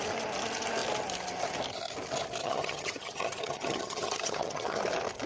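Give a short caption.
Long wavering vocal sounds over a steady rough noise.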